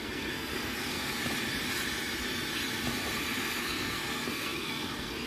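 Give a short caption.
Shop vac running, its hose sucking along car floor carpet.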